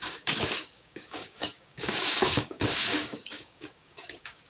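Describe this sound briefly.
Packing tape on a cardboard box being slit and scraped open with a pointed tool: irregular bursts of scratching and rasping on the tape and cardboard.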